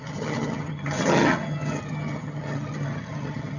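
Racing car engine idling, the Ferguson P99's Coventry Climax four-cylinder, with one short loud throttle blip about a second in.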